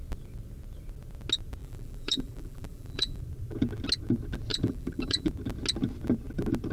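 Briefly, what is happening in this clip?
Kestrel calling.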